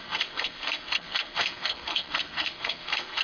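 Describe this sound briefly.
Clock ticking.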